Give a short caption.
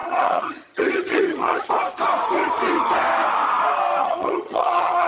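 A group of men performing a Māori haka, chanting and shouting the words in unison in short, forceful phrases.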